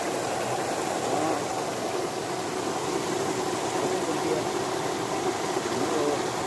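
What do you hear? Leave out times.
A 500 W micro-hydro turbine and generator running, a steady machine hum over the rush of water pouring through and out of the turbine. The unit is failing: its bearings are worn and the generator coil is overheating.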